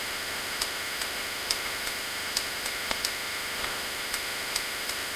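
Computer mouse buttons clicking faintly and at irregular intervals, two or three clicks a second, over a steady hiss.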